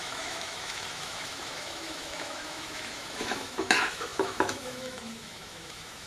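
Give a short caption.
Honey-chilli sauce sizzling and bubbling around the potatoes in a hot non-stick wok, slowly getting quieter.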